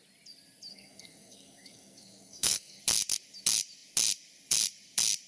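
Corncrake calling its repeated rasping 'crex crex', like a finger strummed along a plastic comb. The call starts about two and a half seconds in and comes about twice a second. Faint chirps are heard before it.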